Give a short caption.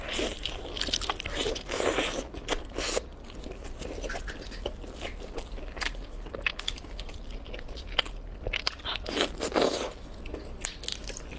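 Close-miked biting and chewing of crispy, sauce-coated fried chicken: crunchy bites and moist chewing.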